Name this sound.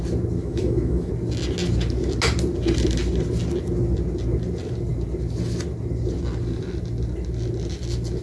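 plastic bag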